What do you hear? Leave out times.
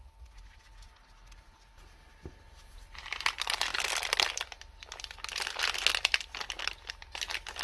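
Small plastic bag crinkling as it is handled, in three spells with short pauses between.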